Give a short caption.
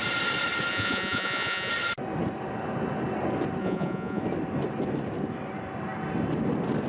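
An AV-8B Harrier II's Rolls-Royce Pegasus jet engine running: a loud, steady roar with a high turbine whine.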